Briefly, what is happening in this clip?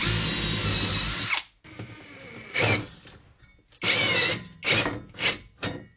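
Cordless drill running in bursts into a wooden wall while pre-drilling for and driving anchor bolts through a battery mounting bracket.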